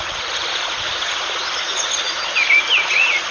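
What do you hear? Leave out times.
Steady rush of running water with birds calling over it.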